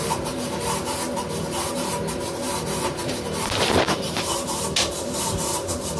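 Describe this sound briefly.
Gorenje front-loading washing machine turning its drum with a steady grinding, rasping noise that swells and fades in an even pulse, like a coffee grinder: the owner puts it down to a failing drive motor, already the machine's third.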